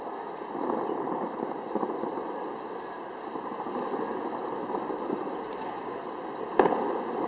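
Fireworks display: a steady din of many shells bursting, with two sharp bangs about a second and a half apart near the end.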